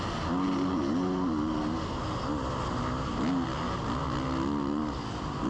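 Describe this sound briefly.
Motocross bike engine heard from an onboard camera, its revs rising and falling over and over as the rider accelerates, over steady wind noise on the microphone.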